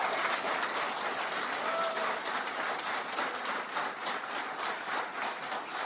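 Audience applauding steadily, with a couple of short cheers over the clapping near the start and about one and a half seconds in.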